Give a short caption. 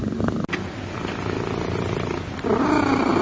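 Domestic cats purring close to the microphone, one cat after another, with the sound changing abruptly between them.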